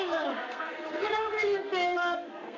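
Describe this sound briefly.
Speech: a woman talking into a handheld microphone, with crowd chatter behind.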